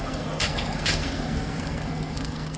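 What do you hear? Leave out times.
Steady low hum and wind rumble from a bicycle being ridden along a paved path.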